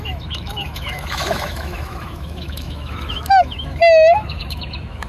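Black swan calling twice: a short, high, clear call about three seconds in, then a longer one just after it. Faint chirps of other birds underneath.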